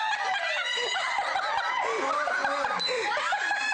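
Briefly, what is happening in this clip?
A group of people laughing and shrieking together, many voices overlapping in a continuous loud din, with some shouted words mixed in.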